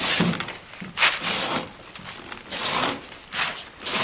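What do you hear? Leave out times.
A man straining to shove and yank a heavy boat hull sitting on tires.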